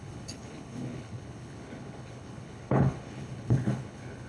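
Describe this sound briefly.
Handling noise from an aluminium Element Case Vapor bumper frame and an iPhone 4.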